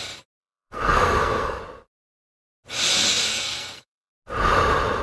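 A person breathing deeply in and out, four breaths of about a second each with short silent gaps between them; a hissier breath alternates with a lower, fuller one. It is a demonstration of the breathing rhythm for the exercise.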